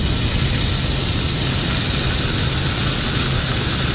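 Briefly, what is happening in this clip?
Raw bacon rashers sizzling as they are laid into a hot frying pan on a portable butane stove.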